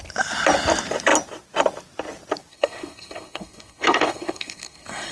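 Handling noises of a metal probe and fittings on a solar water heater tank: irregular clicks, taps and light scrapes, with a louder clatter about four seconds in.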